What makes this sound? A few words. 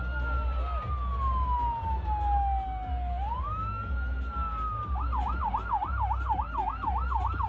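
siren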